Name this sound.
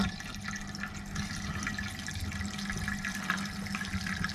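fuel pouring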